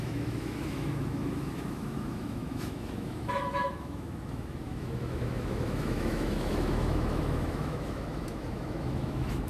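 A motorcycle engine running steadily at idle amid street traffic, its low rumble growing fuller about five and a half seconds in, with a short horn toot about three seconds in.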